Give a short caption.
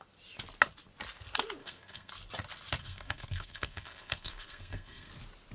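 Rapid, irregular scratchy clicks and rustling close to the microphone, as a cat scrabbles and paws at the fabric of its fleece-lined cat bed.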